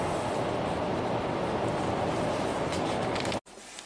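Steady in-cabin road and engine noise of a 2016 Dodge Grand Caravan with the 3.6 Pentastar V6, cruising on a test drive and running smoothly after its cam timing repair. The sound cuts off suddenly near the end.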